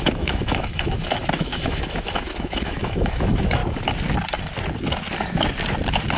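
Hoofbeats of a team of two draft horses walking on packed dirt, a busy, uneven clip-clop of many steps.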